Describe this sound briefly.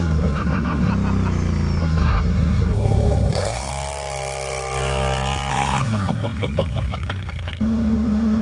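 Can-Am ATV engine under way, its revs rising and falling again and again between steadier stretches as the quad is ridden.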